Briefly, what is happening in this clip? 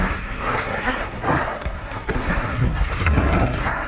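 Wind buffeting a helmet camera's microphone on a mountain bike descending a dirt trail at speed, with knobby tyres crunching over dirt and roots and the bike rattling over bumps.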